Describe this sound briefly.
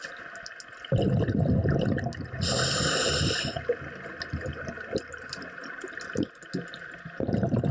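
A small boat running across the water, its motor and the water against the hull making a loud, steady noise heavy in the low end.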